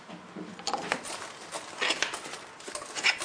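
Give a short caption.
Stiff brush scrubbing a steel three-jaw lathe chuck, in irregular strokes of scraping with metallic clinks.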